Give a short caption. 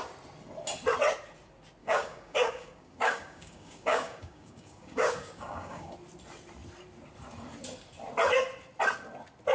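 Young dogs barking during rough play: short, sharp barks at irregular intervals, some single and some in quick pairs or threes.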